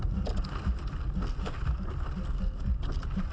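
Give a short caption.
Steady road and engine rumble heard from inside a moving car.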